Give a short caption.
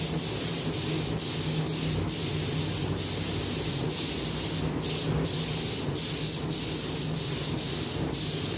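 Gravity-feed spray gun hissing as it sprays paint.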